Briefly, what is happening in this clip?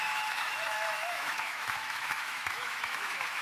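Theatre audience applauding steadily, easing off slightly.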